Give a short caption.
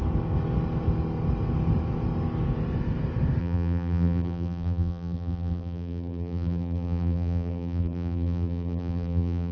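Speedboat outboard motor running at speed with a steady drone, over the rush of water and wind.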